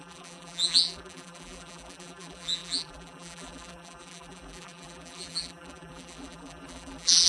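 Red-factor canary giving pairs of short, high, upward-flicking chirps three times, the third pair fainter. Near the end it gives a brief, very rapid buzzy trill.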